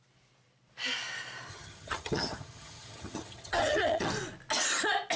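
A person coughing and clearing their throat in several loud bursts, beginning after about a second of near silence and growing louder toward the end.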